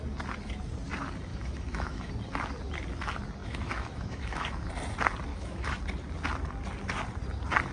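Walking footsteps crunching on a gravel path, a steady stride of about three steps a second, over a low steady rumble.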